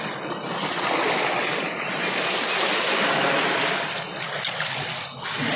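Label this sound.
river water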